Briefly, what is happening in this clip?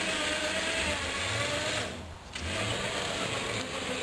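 Electric walk-behind tractor's drive motor and gearing whining as it drives and pushes dirt with its front loader. The whine wavers in pitch and breaks off briefly several times.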